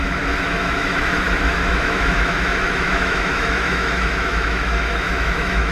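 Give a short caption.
Kawasaki KLR650 single-cylinder engine running steadily while riding along a dirt road, mixed with wind rush over the camera microphone and tyre noise on gravel.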